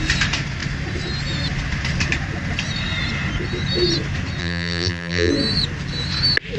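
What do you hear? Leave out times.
Domestic pigeons cooing, many short low calls one after another.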